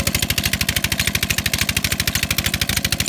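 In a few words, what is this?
diesel engine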